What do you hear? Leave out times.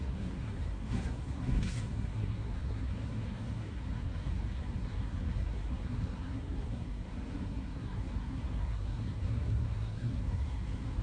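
Steady low rumble of road and engine noise inside a moving car's cabin.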